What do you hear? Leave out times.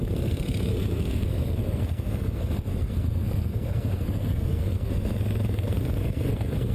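ATV engines running steadily at low revs close by, a constant low rumble.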